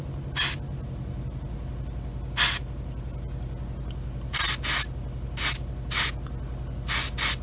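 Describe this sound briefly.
Gravity-feed airbrush spraying paint onto a model propeller in many short, irregular hissing bursts, over a steady low hum.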